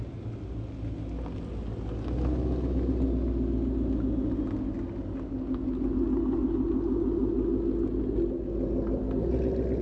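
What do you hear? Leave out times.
2016 Ford Mustang with a Corsa Extreme exhaust.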